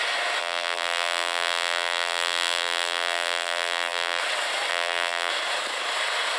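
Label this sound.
helicopter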